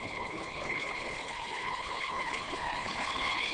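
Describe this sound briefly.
Whine of a child's battery-powered ride-on toy quad bike, its electric motor and gearbox running as it drives, the pitch wavering slightly.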